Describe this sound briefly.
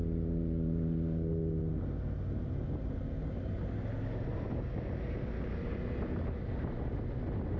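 Yamaha TDM900's parallel-twin engine running low and steady while riding.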